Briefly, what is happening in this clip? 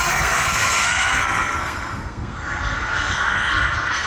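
Radio-controlled model F-15 Eagle jet flying, its engine whine running steadily and swelling on two passes.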